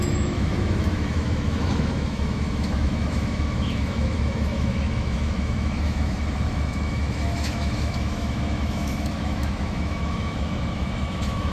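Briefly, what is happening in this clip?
Fire ladder truck's diesel engine idling steadily, a low even hum.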